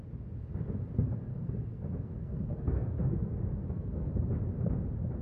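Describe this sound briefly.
Aerial fireworks shells bursting in quick, overlapping booms that run together into a steady rumble, with many sharper bangs through it.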